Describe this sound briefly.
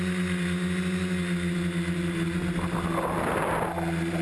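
A tricopter's three electric motors and propellers buzz steadily, heard from the camera on the craft, the pitch wavering slightly as the throttle changes.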